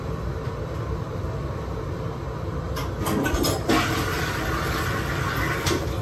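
Toilet flushing: water rushes in from about two and a half seconds in, over a steady low hum.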